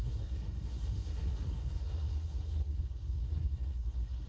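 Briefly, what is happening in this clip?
A microwave oven's electromagnetic field, picked up through a coil heated inside it and played through an amplifier, comes out as a loud, steady bass rumble with a constant hum tone above it.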